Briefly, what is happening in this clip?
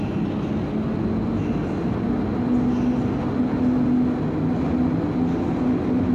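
A Pafawag 4E (EU07-class) electric locomotive pulling out with a short train and passing close by. Its steady humming drive and rolling rumble grow louder as it approaches and goes past.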